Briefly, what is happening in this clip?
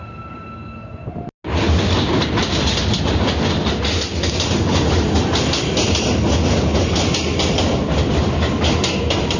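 New York City subway train of R160 cars running into an elevated station and slowing. Its wheels clatter over the rail joints and fade as it brakes, leaving short steady motor whines at a few pitches.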